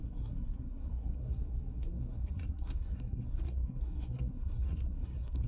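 A person chewing a mouthful of thin-crust pizza with the mouth closed: small irregular wet clicks and crunches throughout, over a steady low rumble.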